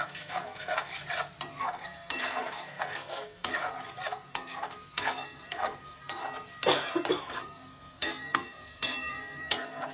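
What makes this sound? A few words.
spatula and pan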